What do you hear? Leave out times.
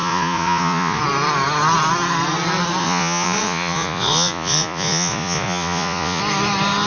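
Several large-scale petrol RC cars racing together, their small two-stroke engines buzzing and revving up and down over one another.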